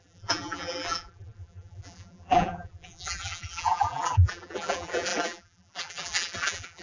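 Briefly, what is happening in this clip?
Ground coffee spooned into a small glass pot of water.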